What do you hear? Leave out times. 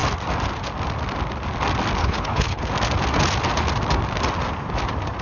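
The six turbofan engines of an Antonov An-225 running with a steady roar and a faint whine.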